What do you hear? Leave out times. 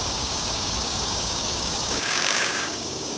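Summer field ambience: a steady high-pitched insect drone.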